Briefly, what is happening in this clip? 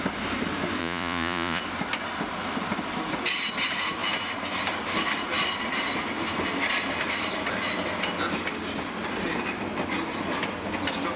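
Class 769 multiple-unit passenger train running past: a steady low rumble, with wheels clicking over rail joints and points.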